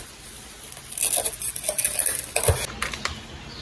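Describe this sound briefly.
Scattered small clicks and short scratchy, rustling handling sounds coming in a few clusters.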